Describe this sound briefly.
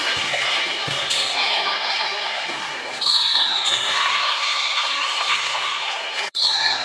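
Volleyball rally in a large echoing gym: players and spectators calling out and shouting over one another, with the thuds of the ball being struck and hitting the court.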